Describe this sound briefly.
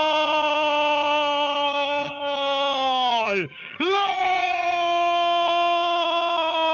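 A radio football commentator's drawn-out goal cry: one long held "gol" whose pitch sags slowly.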